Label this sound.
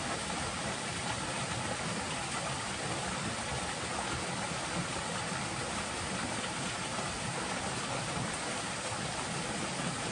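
waterfall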